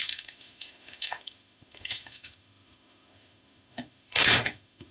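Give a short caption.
Plastic bottom cover of an HP laptop being prised off its clips by hand: a scattered run of small clicks and scrapes.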